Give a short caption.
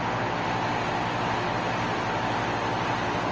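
2001 Carrier 5-ton air conditioner running steadily: a constant low hum under an even rushing noise, with no change in level or pitch.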